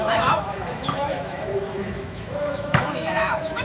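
A volleyball struck by hand twice: a lighter hit about three seconds in, then a sharp, loud hit just before the end. Players' voices call out in between.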